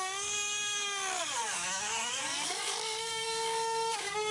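Handheld rotary tool whining at high speed as it cuts away the plastic shroud. Its pitch sags and wavers about two seconds in as the bit slows against the plastic, then climbs back to a steady whine.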